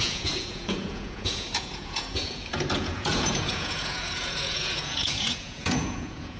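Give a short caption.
Pneumatic stuffed grape leaf rolling machine running: an uneven series of mechanical clicks and knocks from its actuators and rotary table.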